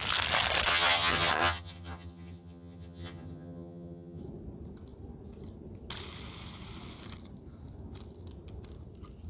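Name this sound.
packaging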